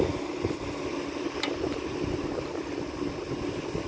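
Wind buffeting the microphone: a gusting low rumble, with one light click about one and a half seconds in.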